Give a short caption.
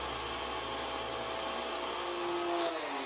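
Electric pressure washer running steadily.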